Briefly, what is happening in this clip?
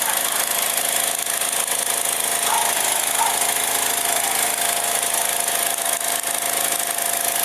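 Fire truck's engine and pump running steadily, with a loud even hiss and a steady whine, and short faint chirps now and then.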